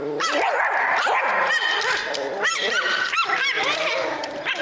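Miniature schnauzer puppy yipping in high, squeaky cries that rise and fall, many in quick succession, with lower barking mixed in during dog play.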